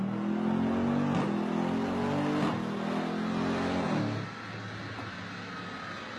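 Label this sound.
car engine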